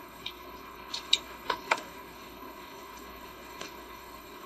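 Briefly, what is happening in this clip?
Small metal parts and tools being handled.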